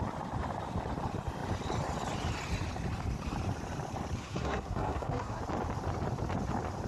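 Wind rushing over the microphone of a moving motorcycle, mixed with the bike's engine and road noise.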